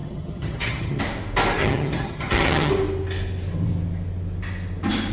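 Clunks, knocks and scrapes of an aluminium shower-enclosure frame and panels being fitted, about one every second, over a steady low hum.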